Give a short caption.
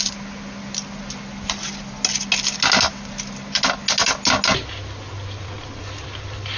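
Baking mould being unmoulded on a baking tray: a few scattered groups of short clicks and knocks as the mould is pressed and the baked cookies are pushed out with a wooden stick.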